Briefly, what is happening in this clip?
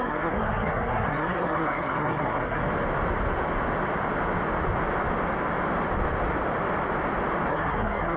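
Waterfall rushing steadily as its two strands of water fall onto rocks and into a plunge pool.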